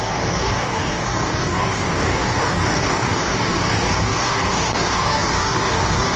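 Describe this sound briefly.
Vehicle engines idling steadily, with a constant even hiss over them.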